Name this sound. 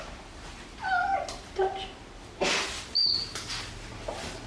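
cheetah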